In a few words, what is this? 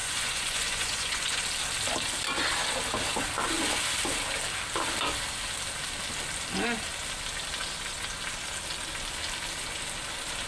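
frying food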